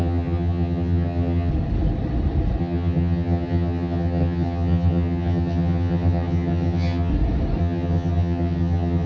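Steady rumble of an Airbus A320's engines and airflow, heard from inside the passenger cabin while the jet descends on approach to land.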